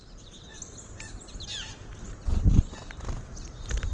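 Wild birds chirping, with a quick series of falling whistled notes about one and a half seconds in. A low rumbling thump about two and a half seconds in is the loudest sound.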